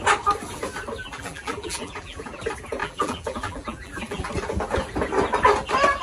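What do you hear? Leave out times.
A flock of young local chickens clucking and calling.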